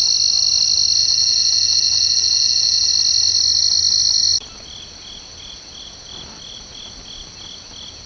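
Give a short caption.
Loud, steady, high-pitched chorus of night insects such as crickets.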